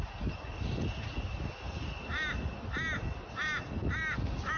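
A crow cawing: one caw at the start, then a run of five quick, harsh caws a little over half a second apart from about two seconds in.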